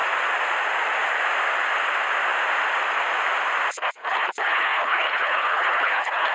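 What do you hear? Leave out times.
Shallow river rapids rushing steadily over rocks and boulders.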